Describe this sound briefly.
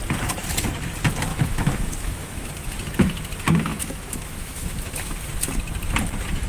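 Scattered clicks and knocks of a white plastic cooler box being handled and its lid opened.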